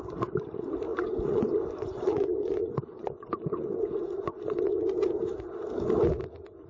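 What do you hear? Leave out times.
Muffled underwater sound recorded through a camera under water.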